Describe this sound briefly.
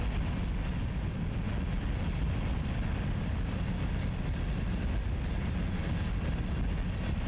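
Empty covered hopper cars of a freight train rolling past: a loud, steady rumble of steel wheels on rail.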